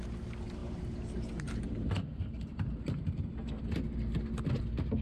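Boat engine running steadily with a low hum. From about one and a half seconds in, irregular sharp knocks and thumps sound over it, several a second.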